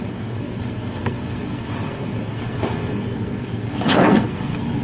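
A short scraping slide about four seconds in, with a few faint taps before it: the jigsaw's plastic housing half being handled on the workbench.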